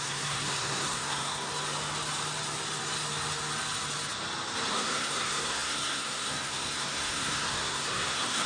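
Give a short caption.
Vertical band sawmill blade cutting lengthwise through a large pine beam on the log carriage: a steady, loud sawing noise over the machine's running hum.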